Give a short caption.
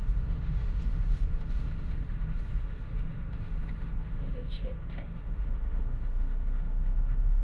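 Steady low road and engine rumble of a car heard from inside its cabin while driving.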